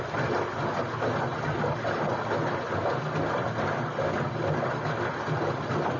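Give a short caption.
LG front-loading washing machine tumbling its drum on a hot-water cleaning wash: water sloshing and splashing inside the drum over a steady low motor hum.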